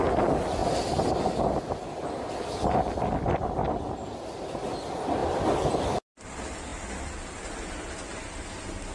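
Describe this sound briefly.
Cyclone-force wind and heavy rain, a loud, gusting roar buffeting the microphone.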